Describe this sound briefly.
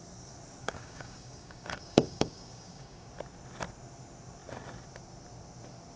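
Insects chirring steadily at a high pitch.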